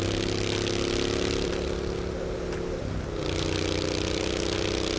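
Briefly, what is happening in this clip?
Triumph Street Scrambler 900's parallel-twin engine through aftermarket Zard exhaust pipes, running steadily under way with wind rush over the microphone. The engine note climbs slightly.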